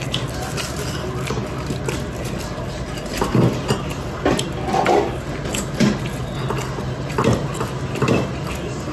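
Dishes and cutlery clinking and knocking: about seven short, sharp knocks and clinks, starting about three seconds in.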